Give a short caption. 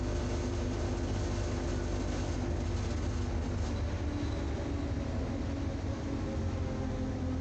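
Ikarus 415T trolleybus heard from inside the passenger cabin while moving: the electric traction motor whines, rising in pitch as the trolleybus gathers speed and falling again as it slows, over a steady rumble of road and body noise.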